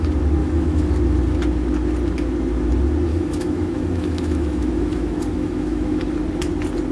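Small brass heat-set inserts ticking lightly on a steel workbench as they are set down one at a time, a few scattered clicks, over a steady low hum.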